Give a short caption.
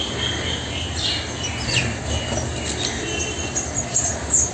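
House sparrow nestlings giving a fast, continuous series of thin, very high begging cheeps as an adult comes to the nest hole with food, with adult house sparrows chirping over them now and then.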